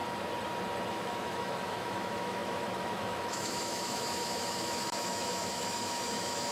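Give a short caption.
Metal lathe running with a steady whine while a lathe tool takes a heavy roughing cut on a metal disc, 100 thousandths a pass.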